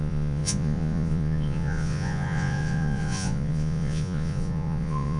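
Rooster crowing faintly, one drawn-out call about one and a half seconds in, over a steady low hum inside the car.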